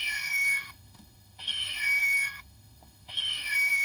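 A cat meow from a children's sound book's sound button, played three times, each the same falling meow about a second long with short gaps between.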